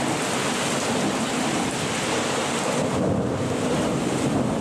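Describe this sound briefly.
Torrential rain pouring steadily in a heavy thunderstorm.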